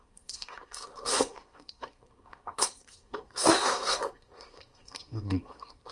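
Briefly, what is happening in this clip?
Close-up eating sounds of spicy stir-fried gopchang with glass noodles: several loud slurps of the noodles, with wet chewing and small mouth smacks and clicks between them.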